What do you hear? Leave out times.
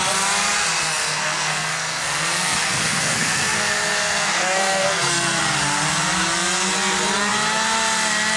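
Two-stroke chainsaw running and cutting into wood, its engine revving up and down repeatedly with the cuts.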